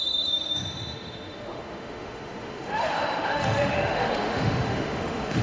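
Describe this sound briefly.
Basketball game in a large echoing gym.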